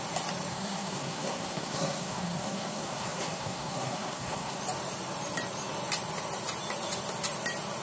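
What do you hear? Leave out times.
Metal spoon scraping and tapping inside a stainless-steel mixer-grinder jar, knocking ground chana dal batter out into a bowl, in many short clicks over a steady background hiss.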